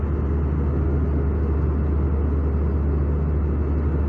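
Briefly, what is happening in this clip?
Steady cabin noise inside an Airbus A320-200 in flight: a deep, even rumble of engines and rushing air, heard from a window seat over the wing.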